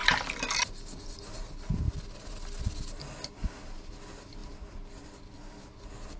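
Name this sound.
scrubbing, drill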